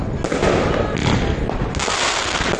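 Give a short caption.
Aerial fireworks going off: several sharp bangs.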